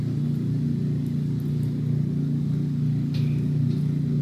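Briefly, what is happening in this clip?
Steady low hum of a running machine, several even tones held without change.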